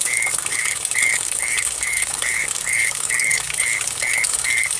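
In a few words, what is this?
mole cricket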